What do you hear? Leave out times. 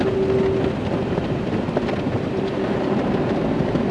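Heard from inside a car's cabin.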